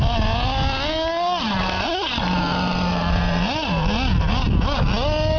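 Traxxas Revo R/C monster truck's nitro engine revving: the pitch climbs for over a second, drops back to a steady idle, blips a few times, then climbs again for about a second near the end.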